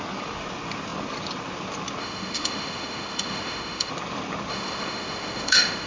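Stainless steel kitchen tongs tapping and clinking against a ceramic plate and a metal pot as chicken tenders are moved: a few light clicks, then one sharp clink with a brief ring near the end.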